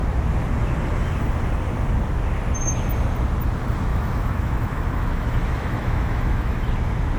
Binaural: Heard the bells at 3pm, ate a gut busting meal of Mexican food across the street then set up to record them as they chimed for 4. Restaurant employee carting a trash can on a dolly, plus cars bells and birds.
CA14 omnis > DR100 MK2
12 January 2013, 15:15